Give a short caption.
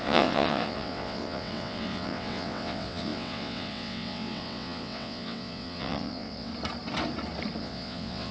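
JCB excavator's diesel engine running steadily as its bucket works loose landslide rock.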